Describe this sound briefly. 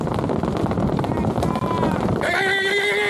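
Men at a pigeon race calling the birds in with rapid rolled-tongue 'rrrr' calls.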